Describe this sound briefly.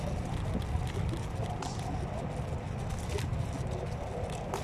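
Electric scooter rolling along a forest path: a steady low rumble of wheels and wind, with scattered small clicks and crackles from the ride.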